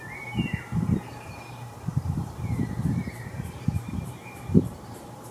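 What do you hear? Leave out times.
Wind buffeting the camera's microphone in uneven gusts.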